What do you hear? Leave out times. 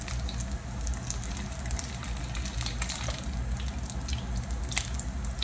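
Oil sizzling and crackling steadily around a ground-beef omelette patty frying in a shallow pan, with many small pops, over a low steady hum.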